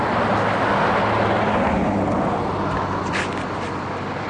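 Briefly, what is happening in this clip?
Road vehicle noise.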